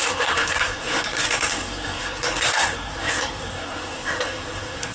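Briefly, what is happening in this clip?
King crab leg shells snapping and crackling as they are cut with kitchen shears and pulled apart by hand.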